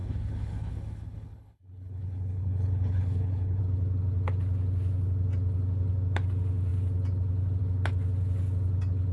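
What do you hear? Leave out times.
A purse seiner's engine runs with a steady low drone.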